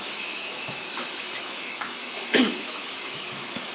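One short cough about two and a half seconds in, over a steady background hiss.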